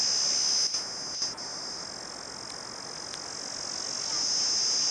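A steady, high-pitched chorus of insects. It thins out about a second in and swells back near the end, with a couple of faint clicks.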